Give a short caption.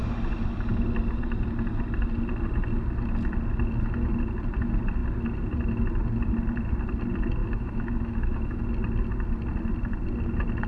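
Steady road noise of a moving bicycle heard from a handlebar-mounted camera: tyres rolling on asphalt and wind on the microphone.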